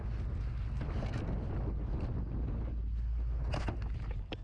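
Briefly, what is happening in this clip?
Wind buffeting the microphone as a steady, heavy low rumble.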